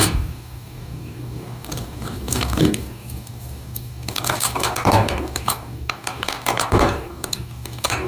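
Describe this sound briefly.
Handling noise from a hard plastic toy lizard.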